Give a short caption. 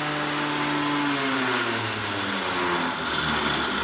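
Two-stroke motorized-bicycle engine doing a full pull on an inertia dyno: under load as it spins up the heavy flywheel.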